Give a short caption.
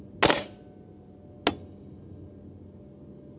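VFC Colt M16A2 gas blowback airsoft rifle firing single shots, each a sharp crack with the kick of the bolt cycling.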